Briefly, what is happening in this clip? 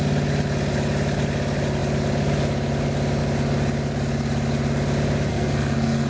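Oldsmobile 455 V8 marine engine running steadily and loudly during its camshaft break-in, just after its first start.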